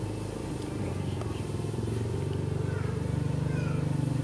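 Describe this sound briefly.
Kitten purring while being stroked.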